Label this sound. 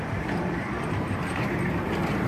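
engine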